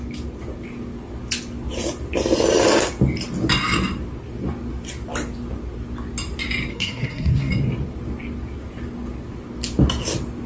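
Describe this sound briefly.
Eating soup from a bowl: a spoon clicking and scraping against the bowl now and then, with eating sounds in between.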